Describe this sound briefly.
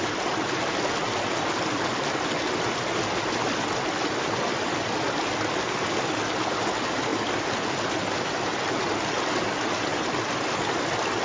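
Waterfall cascading into a river pool: a steady, even rush of water that does not change.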